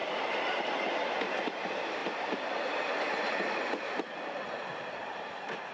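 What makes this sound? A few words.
steam train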